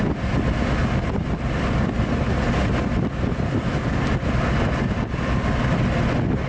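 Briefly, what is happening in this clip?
Wind blowing across the microphone on the deck of a ship under way, over a steady low drone from the ship and its wake, gusting louder a few times.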